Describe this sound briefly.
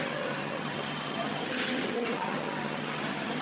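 Hand tools knocking and clicking on a red metal fire door frame during assembly.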